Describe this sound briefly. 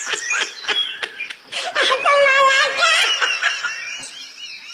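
A person laughing hard in rapid, high-pitched bursts.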